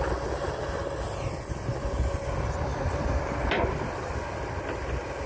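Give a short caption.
Kobelco SK200 hydraulic excavator's diesel engine running steadily as it digs and swings its loaded bucket.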